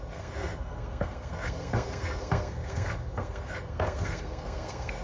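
Bondo all-purpose putty being smeared and scraped by hand with a spreader over a fiberglass patch on a fiberglass bathtub: a soft scraping rub, with three sharp clicks about two, two and a half and four seconds in.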